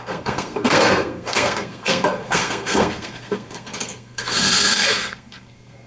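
Sheet-metal access panel clattering and knocking against the oven's metal cabinet as it is fitted back on, with the loudest knock about half a second in. Near the end comes a short whir of a cordless drill, under a second long, that stops abruptly.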